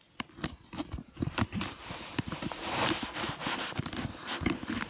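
Irregular clicks, scrapes and rustling right at the microphone: a phone rubbing against a cat's fur and the blanket beneath it. The rustling is thickest about three seconds in.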